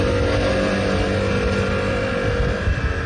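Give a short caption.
Motor scooter passing close and riding away, its engine note steady and slowly fading.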